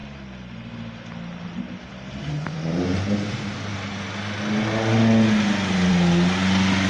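Lada Niva's engine revving as the off-road car pushes through deep flood water, with water churning and splashing around its wheels. The engine rises in pitch about three seconds in and grows louder as the car comes close.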